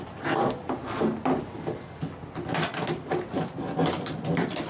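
Door panel retaining clips of a 1968 Chrysler 300's door popping out as the trim panel is pried and pulled away from the door: a string of irregular sharp snaps and clicks, the strongest about half a second in.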